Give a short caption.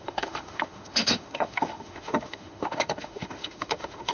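Wire whisk clicking and scraping against a stainless steel mixing bowl while stirring a creamy filling, in irregular taps.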